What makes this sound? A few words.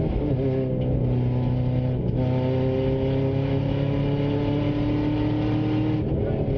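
car engine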